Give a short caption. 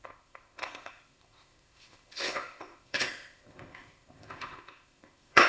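Irregular knocks and clatter of metal parts as the leveler feet on the steel corner brackets of a universal mobile base are adjusted by hand.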